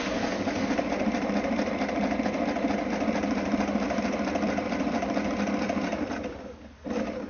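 Sailrite walking-foot sewing machine running at an even, rapid pace, sewing a straight stitch through nylon webbing and hook-and-loop tape. It slows and stops about six and a half seconds in, then sews a brief short run just before the end.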